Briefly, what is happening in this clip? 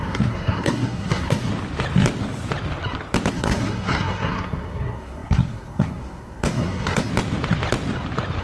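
Röder "Marienburg" compound firework battery firing shot after shot.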